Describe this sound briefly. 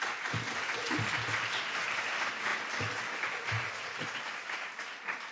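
Audience applause after a talk.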